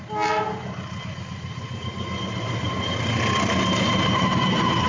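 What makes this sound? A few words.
passenger train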